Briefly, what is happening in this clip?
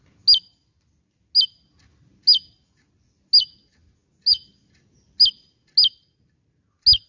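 Javan tesia singing.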